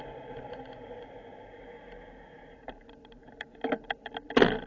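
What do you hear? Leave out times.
Bicycle ride heard through a handlebar-mounted recorder: a steady hum of rolling and mount noise.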